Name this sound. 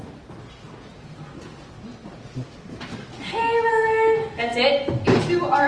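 singing voice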